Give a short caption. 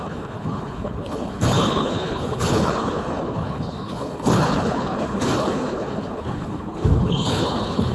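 Squash ball smacking off rackets and the court walls again and again at irregular intervals, each hit echoing in the enclosed court, with a few short squeaks from court shoes on the wooden floor.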